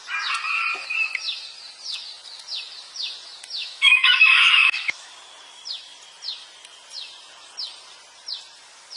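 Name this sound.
rooster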